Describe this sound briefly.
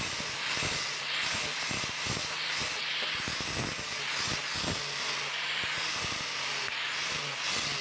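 Angle grinder with a sanding pad running and sanding small cut wooden pieces.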